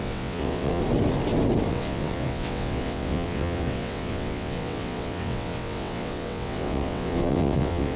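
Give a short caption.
Steady rain falling, a continuous even hiss.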